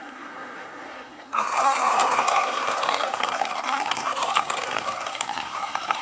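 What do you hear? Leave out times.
Keurig single-cup coffee brewer brewing into a paper cup.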